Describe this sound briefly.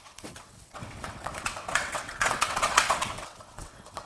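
Plastic Buzz Lightyear action figure being handled and waved about.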